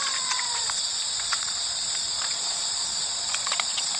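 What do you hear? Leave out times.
Steady chorus of insects: several high, shrill trills layered together without a break.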